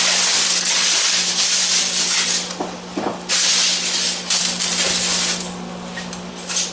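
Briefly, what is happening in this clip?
Floured dumpling dough strips being dropped by hand into a pot of boiling broth.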